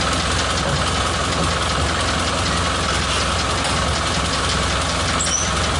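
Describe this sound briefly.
A few light clicks and knocks of work on the ignition.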